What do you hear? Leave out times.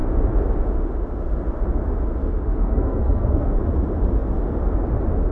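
Cumbre Vieja volcano erupting from several lava-fountaining vents: a steady, deep rumbling noise, heaviest in the low end, without separate bangs.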